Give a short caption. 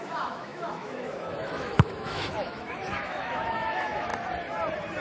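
Players' voices calling out across a rugby pitch.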